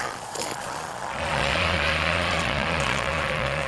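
Steady outdoor background noise that grows louder about one and a half seconds in, with a faint steady hum, and stops suddenly at the end.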